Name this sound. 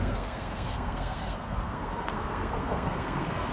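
spray can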